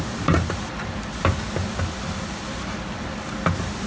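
Clear plastic vacuum desiccator lid being seated on its base: a sharp plastic knock at the start and a louder one about half a second in, then a few lighter clicks.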